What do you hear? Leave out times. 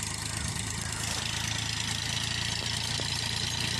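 Powertrac 434 tractor's three-cylinder diesel engine running steadily under load while pulling a leveller through ploughed soil.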